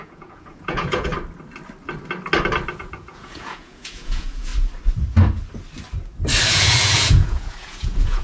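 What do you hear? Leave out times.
Kitchen handling noises as seasoned squirrel pieces are pushed into a glass baking dish and a glass lid is set down on the stove top: scattered clatters and knocks, a sharp knock late on.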